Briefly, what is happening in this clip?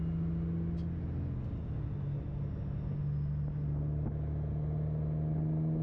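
Semi-truck's diesel engine running steadily while driving, heard from inside the cab.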